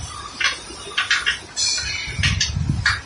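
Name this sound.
hiss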